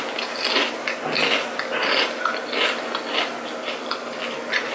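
A person chewing a chip topped with pickled sausage, close-up crisp crunches about twice a second.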